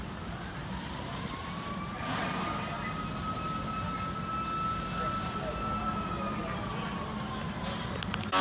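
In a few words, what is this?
engine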